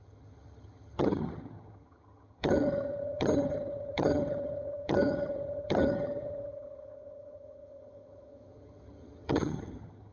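Seven 5.56x45 FMJ rifle shots hitting 3/8-inch AR500 steel target plates with sharp clangs. After one single shot come five quick shots about a second apart, then one more after a pause of a few seconds. From the second shot on, the struck plate rings with one steady tone that slowly fades between the hits.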